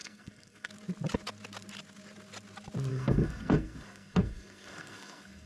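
Handling noises from food preparation: scattered light clicks, then three louder knocks in the second half, over a faint steady low hum.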